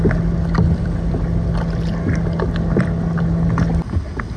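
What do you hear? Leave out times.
Kayak being paddled through water: paddle splashes with scattered light clicks and knocks over a low rumble.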